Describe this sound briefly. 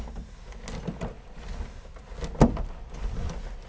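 Sliding cockpit canopy of a Titan T-51 being cranked shut by hand through its chain mechanism: a string of irregular clicks and rattles.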